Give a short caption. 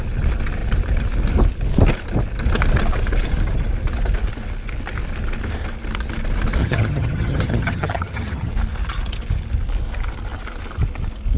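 Wind rushing over an action camera's microphone as a Scott Voltage 720 mountain bike rolls fast down a rocky dirt trail, with tyre noise on dirt and stones, the bike rattling, and sharp knocks over bumps.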